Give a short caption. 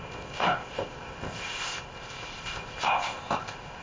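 Kitchen knife cutting apples on a wooden cutting board.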